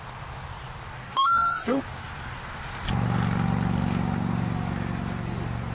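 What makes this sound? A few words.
putter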